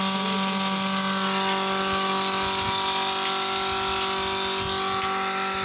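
Milking machine's 0.5 hp electric motor and oil-lubricated vacuum pump running, a constant hum over a steady hiss.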